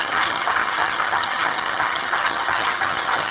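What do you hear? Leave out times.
Audience applauding: many hands clapping in a steady round.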